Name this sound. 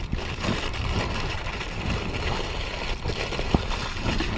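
aluminium foil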